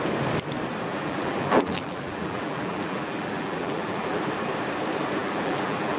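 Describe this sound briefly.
Car tyres hissing on a rain-soaked expressway, heard from inside the cabin as a steady rush of road and rain noise.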